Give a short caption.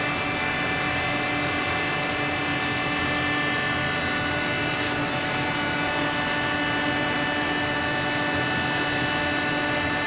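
Steady hum of kitchen machinery, with a few light clicks and knocks as food is set down on a wooden serving tray.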